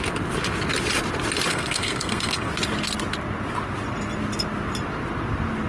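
Folding camp chair being unpacked and opened out: its metal legs and frame clink and rattle in a quick flurry of light clicks, ending with a few sharp clicks about four and a half seconds in.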